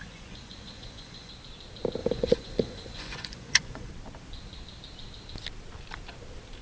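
Spinning reel being cranked: a faint whir with a fine rapid ticking. A sharp click comes about three and a half seconds in as the bail snaps open, with a few small knocks of handling around it.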